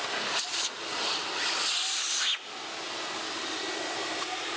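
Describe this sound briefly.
Carpet extractor's vacuum motor running steadily with a humming whine while its upholstery tool sprays solution and sucks it back up from a fabric car seat.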